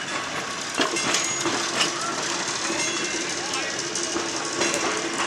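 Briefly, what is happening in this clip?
Vintage trolley cars rolling past on rail, their wheels clicking and knocking over the track joints.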